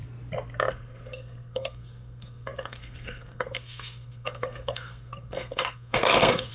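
Paper and cardstock being handled and shifted on a craft work mat: light rustles and taps, with a louder paper rustle about five and a half seconds in.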